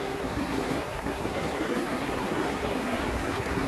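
Shallow mountain river rushing over rocks: a steady, even rush of water.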